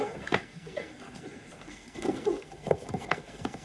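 Studio audience laughter dying away, then a quiet stretch of sparse light clicks and rustling as a paper bag is handled.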